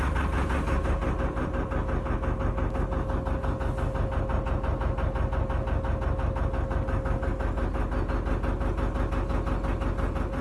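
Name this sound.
boat engine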